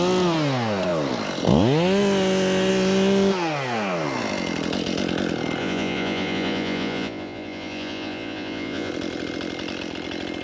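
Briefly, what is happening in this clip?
Stihl Farm Boss two-stroke chainsaw cutting into mimosa stumps.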